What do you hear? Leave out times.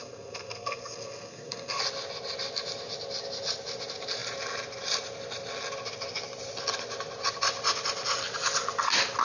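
A small metal scoop scraping and tapping as coloured sand is spooned into a glass sand-art frame: soft scratching and scattered sharp clicks.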